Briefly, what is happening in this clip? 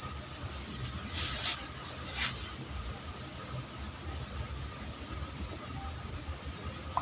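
A cricket chirping steadily in a fast, even pulse.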